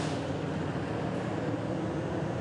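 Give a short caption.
Steady, unbroken rumble of idling vehicle engines with a constant low hum.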